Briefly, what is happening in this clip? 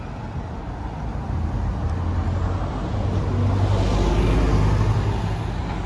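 Street traffic: a steady run of passing cars with a low rumble.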